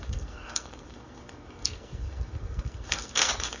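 Plastic snack bag crinkling as it is handled: a few scattered crackles, then a louder burst of crinkling near the end.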